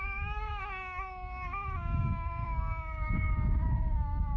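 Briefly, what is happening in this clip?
A cat yowling in long, drawn-out calls.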